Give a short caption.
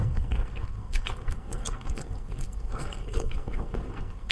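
Close-miked eating of a braised rabbit head: chewing and sucking meat off small bones, with many short sharp clicks and smacks.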